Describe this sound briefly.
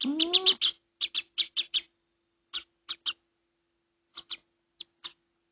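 Young lovebird chick giving quick high chirps and clicks in short runs.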